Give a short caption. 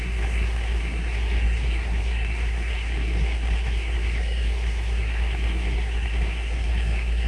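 Steady low machine hum, even and unchanging throughout.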